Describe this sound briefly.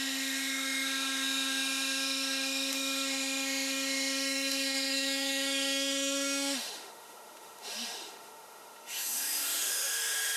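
Electric motors of a radio-controlled toy excavator whining in runs as the boom, arm and cab are worked.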